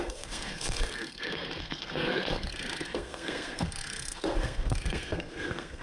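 Mountain bike riding a dirt trail: the rear hub's ratchet clicking while coasting, with irregular knocks and rattles from the bike over bumps, a sharp knock about a second in.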